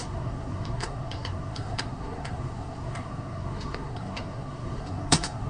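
Computer keyboard keys tapped in an irregular run of light clicks, then one louder click about five seconds in, over a steady low electrical hum.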